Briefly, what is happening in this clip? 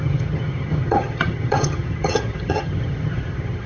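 Stir-fried squid sizzling in a stone-coated nonstick wok while a metal spatula stirs and clacks against the pan.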